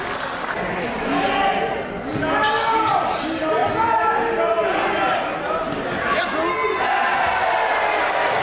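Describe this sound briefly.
Basketball being dribbled on a hardwood gym floor during live play, with players' and spectators' voices echoing in the large hall.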